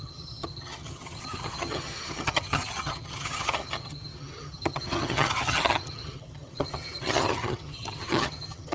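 Pencil scratching on a plastic bucket lid as it traces around a speaker's metal frame, in several scraping strokes.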